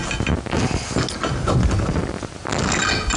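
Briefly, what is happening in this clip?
Irregular crackling and soft thuds of footsteps and legs brushing through tall grass and weeds.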